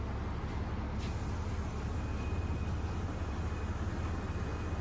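Cabin sound of a NefAZ 5299 low-floor city bus at a stop and pulling away: a steady low engine and road rumble, with a short air hiss about one and a half seconds in and a faint thin whine in the second half.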